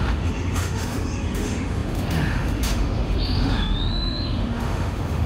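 Outdoor ambience: a steady low background rumble with a few faint knocks, and a single bird call about a second long around three seconds in.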